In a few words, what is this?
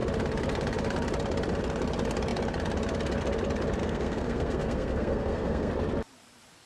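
boat engine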